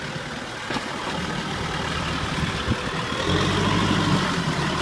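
Kubota M6040SU tractor's four-cylinder diesel engine running under load while the tractor is bogged in deep paddy mud. It gets louder about three and a half seconds in as it is revved.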